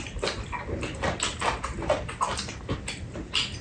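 Close-up mouth sounds of people eating: wet chewing, lip-smacking and slurping of juicy Shine Muscat grapes and kimbap, with a couple of sharper clicks near the end.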